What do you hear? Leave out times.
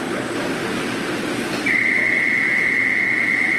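Robotic drum-palletizing cell running.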